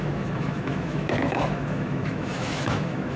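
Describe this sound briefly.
Scattered knocks and clatters of kitchen items being moved about on a stainless-steel counter.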